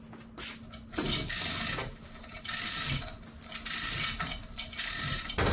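Manual chain hoist ratcheting through four strokes as it lifts a sailboat of about 1,600 pounds on one corner of a four-point lift, ending in a sharp clunk.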